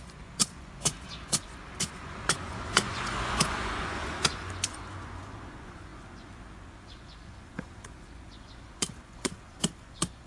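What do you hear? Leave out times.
Hatchet chopping into a stick of wood held upright on a log chopping block, shaping it.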